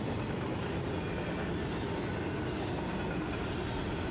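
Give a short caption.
Double-stack container well cars of a freight train rolling past: a steady, loud rumble of steel wheels on the rails.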